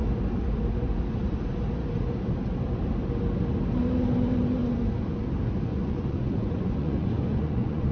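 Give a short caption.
Automatic tunnel car wash heard from inside the car.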